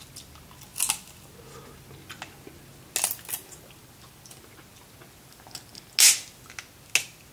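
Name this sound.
crab shell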